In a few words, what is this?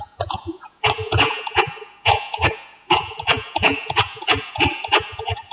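computer keyboard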